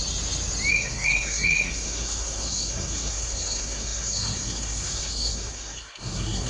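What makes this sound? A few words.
crickets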